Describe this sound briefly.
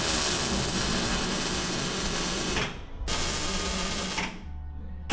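Arc welding with a Wallius welder on a steel roof-rack light bracket.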